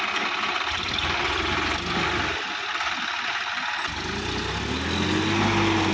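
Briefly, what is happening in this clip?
Sonalika DI-50 RX tractor's diesel engine running as the tractor churns through deep mud.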